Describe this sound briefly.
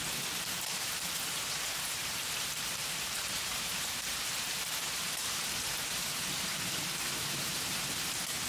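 Steady rain falling during a thunderstorm.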